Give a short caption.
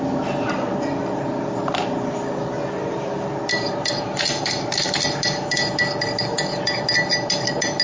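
A spoon scraping and stirring blended fruit pulp in a sieve, pressing the juice through into the jug below.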